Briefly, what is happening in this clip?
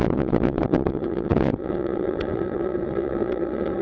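Road bicycle riding at speed.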